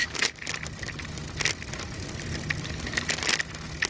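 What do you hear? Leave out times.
City street traffic: motor vehicles running, with frequent sharp clicks and rattles through the first two-thirds.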